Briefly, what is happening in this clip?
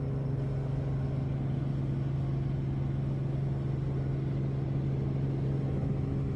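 Robinson R44 Raven II helicopter's six-cylinder Lycoming engine and rotors running steadily at take-off power, heard from inside the cabin as a loud, even drone with a strong low hum.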